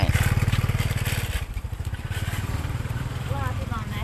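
A small motorcycle engine running nearby: a steady, evenly pulsing low rumble, loudest in the first second and a half. It sits under snatches of talk.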